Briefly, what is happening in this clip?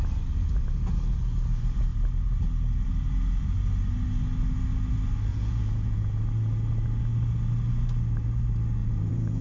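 Truck engine running while driving.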